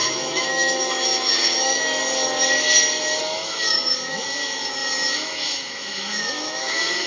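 Heavy diesel machinery working: a Kawasaki 90ZV wheel loader and a grab crane, their engines rising and falling in pitch as they work. A sharp knock stands out near the end.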